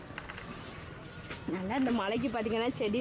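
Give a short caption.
Insects, crickets or similar, singing a steady high-pitched trill in the background.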